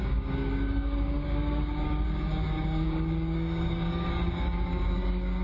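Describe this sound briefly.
Race car engine heard from inside the cabin under hard acceleration, its pitch climbing steadily through a gear.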